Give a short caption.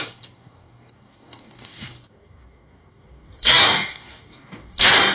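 ASG (KJW) CZ Shadow 2 gas blowback airsoft pistol being loaded and fired: a few light clicks as the magazine is seated and the pistol readied.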